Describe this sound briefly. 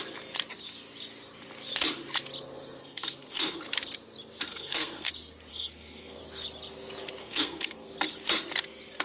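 DeWalt staple gun firing staples through chicken wire into a wooden frame.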